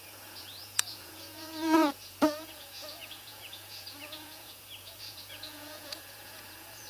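Mosquito whining close to the microphone, a faint wavering buzz that swells loudest and bends in pitch about one and a half seconds in, then fades in and out. Two short clicks and faint high chirps are heard as well.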